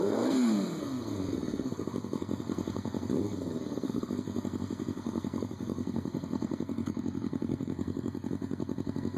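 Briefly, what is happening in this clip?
2002 Yamaha R6's inline-four engine idling through an M4 slip-on exhaust, with a steady note broken by three quick throttle blips. The revs rise and fall back to idle.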